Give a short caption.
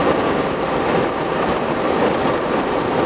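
Steady tyre and road noise from a car cruising at an even speed, a constant rushing sound with a faint steady hum under it.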